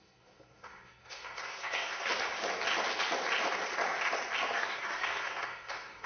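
Audience applauding in a large hall. The clapping starts about half a second in, swells and dies away near the end.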